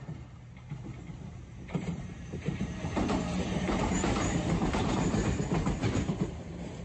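Shizuoka Railway A3000-series electric train passing close by. It grows louder about one and a half seconds in, runs at its loudest for about three seconds with the rapid clatter of wheels over the rail joints over a steady hum, then fades as it moves away.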